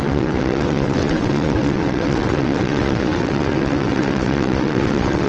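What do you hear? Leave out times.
Steady engine drone and road noise inside a truck cab cruising at constant highway speed, with an unchanging low hum.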